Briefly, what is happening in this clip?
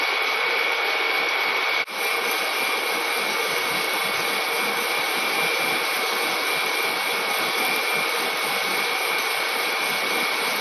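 Large lathe cutting across the face of a heavy forged metal disc: a steady cutting hiss with a high, even whine.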